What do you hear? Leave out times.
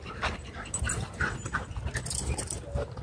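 A dog panting, with scattered faint clicks and a low rumble underneath.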